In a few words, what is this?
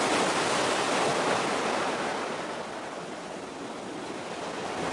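waves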